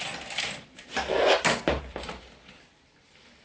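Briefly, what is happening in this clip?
Metallic clunks and rattles in three short bursts.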